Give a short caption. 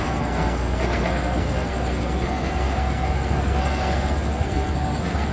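Rear-mounted turbofan engines of an Embraer ERJ-family jet running at low power: a steady whine over a low rumble.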